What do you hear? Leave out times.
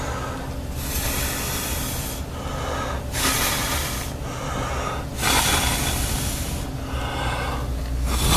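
A person blowing repeatedly onto young tobacco seedlings.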